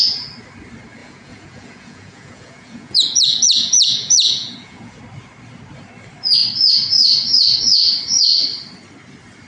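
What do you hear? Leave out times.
A domestic chicken chick peeping loudly in runs of four to eight high calls, each peep falling slightly in pitch.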